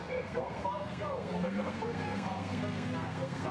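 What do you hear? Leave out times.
Several dirt-track race car engines running and revving at once, their pitch rising and falling over and over as the cars accelerate, back off and pass.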